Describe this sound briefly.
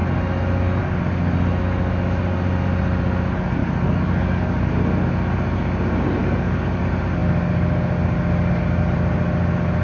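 Caterpillar hydraulic excavator's diesel engine running steadily at an even, low pitch while it holds a suspended concrete panel.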